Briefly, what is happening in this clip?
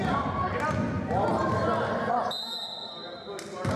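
A basketball bouncing on a hardwood gym floor amid the voices of players and spectators, echoing in a large hall.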